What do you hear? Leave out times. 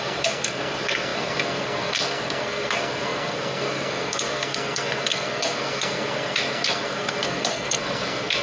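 Metal transmission parts and hand tools clinking and tapping against each other on a workbench.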